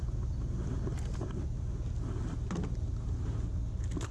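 A steady low mechanical hum, with a few light clicks and a knock from handling in the boat.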